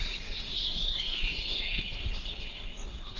ex Soviet military base, Vogelsang - ambience after light rain
Garnison Vogelsang, ex Soviet base, on the balcony of former cinema/theater, raindrops, birds, insects
(SD702, MKH8020)